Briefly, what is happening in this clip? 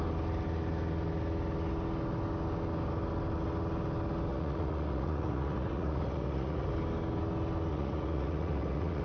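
Piston engine and propeller of a two-seat high-wing light aircraft droning steadily in cruise flight, heard from inside the cabin.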